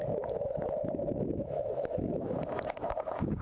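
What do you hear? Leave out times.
Water churning and gurgling around a camera held underwater in a swimming pool as swimmers move past it, with many short knocks through it.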